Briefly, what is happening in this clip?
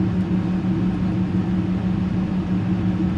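Jet airliner's engines and rushing air heard from inside the passenger cabin: a loud, steady drone with a low hum.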